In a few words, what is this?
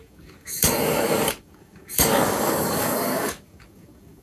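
butane torch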